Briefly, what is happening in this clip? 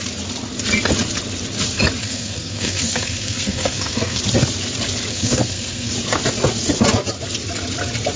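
Kitchen tap running into a stainless steel sink while dishes are rinsed, with sharp clinks of crockery against the sink.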